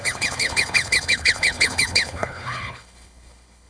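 Rapid run of high-pitched squeaky duck quacks from a toy, about seven a second for two seconds. A couple of gliding squeaks follow, then it cuts off suddenly about three seconds in.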